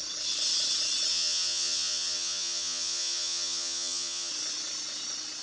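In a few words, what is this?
hiss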